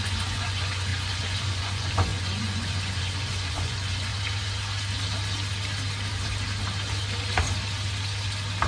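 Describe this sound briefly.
Kitchen knife striking a wooden cutting board while dicing tomatoes: about eight scattered sharp taps over a steady hiss and a low hum.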